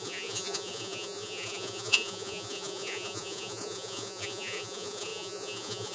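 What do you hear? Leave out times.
Crickets chirping steadily over a low steady hum.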